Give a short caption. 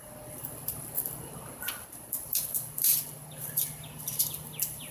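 Irregular light clicks and scrapes as a kitten bats and paws a dry leaf on concrete.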